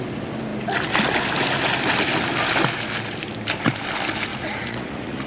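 Water splashing as a child in a life jacket swims, a rush of splashing starting about half a second in, with a couple of sharper splashes a little later.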